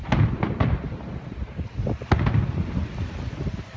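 Aerial fireworks shells bursting: three bangs in quick succession under a second in, then a single louder bang a little past two seconds, over a low rumble of wind on the microphone.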